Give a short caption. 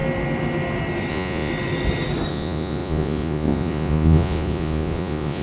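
Seoul Line 1 electric subway train heard from inside the car as it brakes into a station: the motor whine falls slowly in pitch as the train slows, over steady wheel and rail noise.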